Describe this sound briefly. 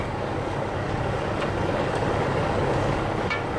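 Hand tools on steel bolts: a wrench and socket clicking and clinking in short irregular bursts as the hay rake's bearing-flange bolts are worked loose. A steady low drone runs underneath.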